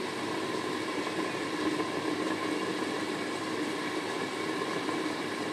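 Steady rushing noise of squid balado cooking in a covered aluminium pan on the stove, with a faint even hum under it.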